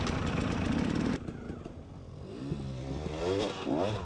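Dirt bike engine running loud and close on a helmet camera, then a sudden switch about one and a half seconds in to an enduro dirt bike revving up and down in rising and falling sweeps as it labours up a steep wooded hill climb.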